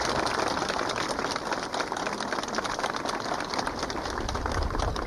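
Crowd applauding with steady, dense clapping.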